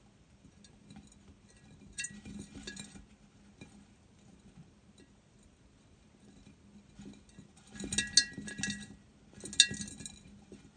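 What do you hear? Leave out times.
Two mice scuffling inside a glass jar: their claws and bodies scrabble and knock against the glass in irregular bursts, each knock setting the jar ringing with a short clink.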